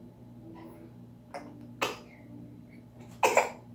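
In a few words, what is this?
toddler cough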